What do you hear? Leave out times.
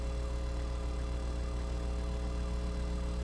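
Steady electrical hum with a buzz of fixed higher tones above it, unchanging throughout.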